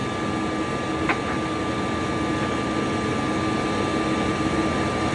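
Space station cabin ventilation noise: a steady whir of fans and air circulation with a constant hum tone, and one faint click about one and a half seconds in.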